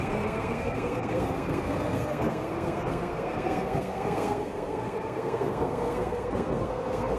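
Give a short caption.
SkyTrain's linear-induction-motor train whining, its pitch rising slowly as it accelerates away from an underground station platform.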